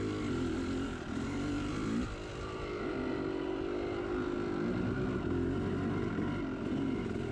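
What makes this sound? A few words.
dirt bike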